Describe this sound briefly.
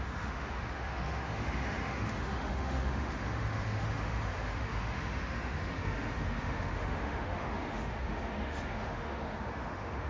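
Road traffic noise.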